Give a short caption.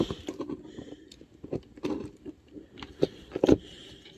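Small plastic and metal parts of an Axial SCX24 crawler clicking and knocking as the motor and transmission are pushed into the chassis and the front drive shaft is worked into line. The knocks come at irregular moments.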